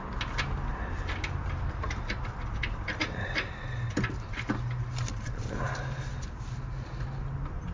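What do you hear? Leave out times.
Scattered light clicks and clinks of hands handling metal parts and bolts at a car's transmission mount, over a steady low background rumble.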